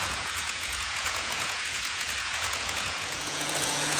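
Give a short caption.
HO scale model trains rolling on sectional track: a steady rattle of wheels on the rails.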